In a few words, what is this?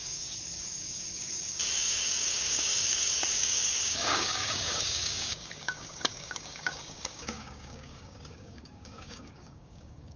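water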